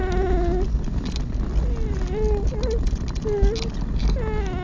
Chichester, West Sussex, UK - Barnaby's tiny 16 week old sounds
This is one of my nephews, Barnaby. He is about 16 weeks old and is starting to make all sorts of sounds. I love these little growls and utterances, a bit grizzly and then happy again... I love listening as he gets to grips with having a voice and exploring his ability to make noises with it. Sometimes he startles himself with his own sounds so I don't know how well he understands that he himself is making these noises! In this recording I am walking with Mel - Barnaby's mother and my sister-in-law - and we are chatting about his sounds. The recorder is in the pram and Barnaby is chatting into it. You can hear the rumble of the pram, the distant traffic, and us chatting about when my train home will be there. We pass into a tunnel at some point which makes Barnaby's sounds especially sonorous.
5 February 2015, 15:35